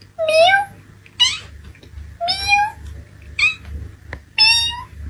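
Domestic cat meowing six times, about once a second, alternating longer, lower meows with short, higher-pitched ones that sweep upward.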